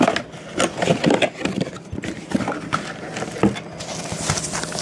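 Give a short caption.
Cardboard box and plastic packaging handled by hand: scattered taps, scrapes and rustles.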